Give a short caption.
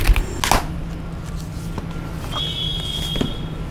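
Electric high-pressure washer (Starq W8, 2800 W) running, its motor and pump humming steadily as the jet sprays water onto a car.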